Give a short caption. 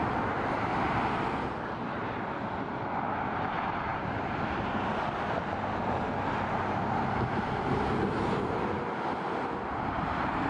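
Steady dual-carriageway traffic noise: lorries and cars passing with a continuous hiss of tyres and diesel engine sound.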